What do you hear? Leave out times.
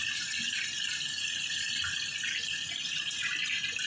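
Seasoned chicken pieces sizzling and crackling in a frying pan.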